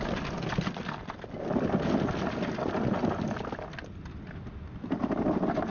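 Lumps of charcoal tumbling and clattering as they are poured onto a fire, a dense crackly rattle with two louder spells, about one and a half seconds in and about four and a half seconds in.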